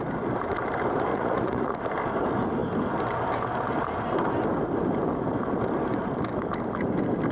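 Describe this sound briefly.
Wind buffeting the microphone of a camera mounted on a moving bicycle, mixed with tyre noise on rough asphalt: a steady rushing.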